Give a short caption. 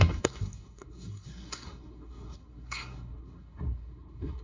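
Handling noises of a grease gun with a needle tip being picked up and set against a torn CV joint boot.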